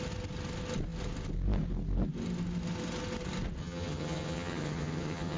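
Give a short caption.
Big pulse jet engine firing during a start attempt.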